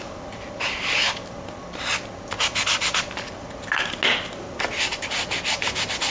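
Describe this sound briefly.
Drawing materials scribbling and rubbing on sketchbook paper: irregular short scratchy strokes.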